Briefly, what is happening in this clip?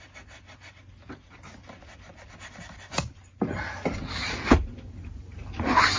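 Wooden shims being worked into the gap between a door jamb and the framing. After a quiet start there are scraping and rubbing sounds with a few light knocks.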